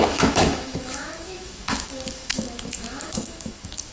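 A spoon knocking and scraping against a glass baking dish while spreading and pressing soft cottage-cheese mixture into it: a cluster of knocks at the start, then single sharp clicks about every second.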